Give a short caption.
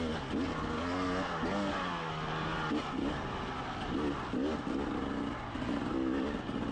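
Husqvarna TE300 single-cylinder two-stroke dirt bike engine revving up and down again and again while being ridden on trail.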